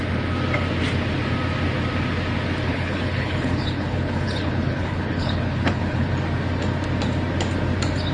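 Steady low hum of workshop machinery running, with a few faint light metallic clicks.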